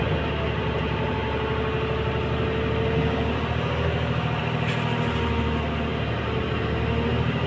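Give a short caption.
Hyundai Robex 300LC excavator's diesel engine running steadily while the boom and bucket load gravel. A higher whine comes and goes in stretches over the engine sound as the arm is worked.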